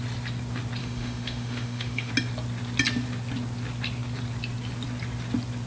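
Eating sounds: scattered light clicks and taps of metal forks against plastic food trays, with soft chewing, over a steady low hum.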